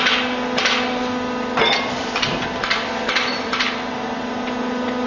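Truck-mounted concrete mixer pump running with a steady hum, broken by a series of sharp knocks about every half second to a second that stop about three and a half seconds in.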